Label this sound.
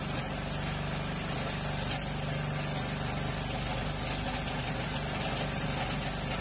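boat engine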